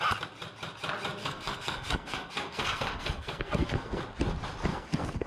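Quick footsteps of a player moving fast on rough ground, about three to four steps a second.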